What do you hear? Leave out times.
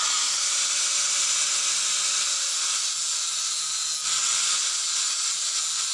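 Electric angle grinder running steadily, its disc cutting a groove into a wooden sleeve fitted on a metal pipe.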